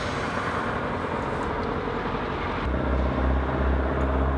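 Steady rushing noise; about three seconds in, a deep droning rumble sets in under it and keeps on.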